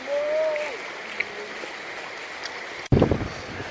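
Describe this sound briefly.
A river running over rocks, a steady faint rush.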